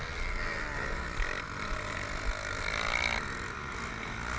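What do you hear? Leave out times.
Pit bike engines revving hard while racing, the pitch rising and falling as the bikes speed up and slow down. A heavy low rumble of wind buffets the helmet-mounted microphone.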